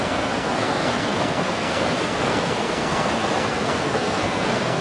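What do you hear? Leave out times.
Mountain creek rushing: a loud, steady sound of running water.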